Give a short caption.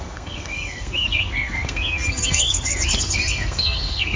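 Songbirds singing in spring woodland: a run of short, slurred whistled notes overlapped by quick high trills that come in three bouts, over a low steady rumble.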